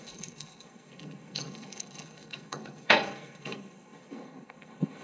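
Keys jangling and clicking at an apartment door as it is locked, with one sharp clack about three seconds in.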